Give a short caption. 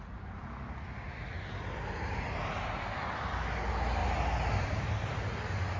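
Traffic passing on a highway.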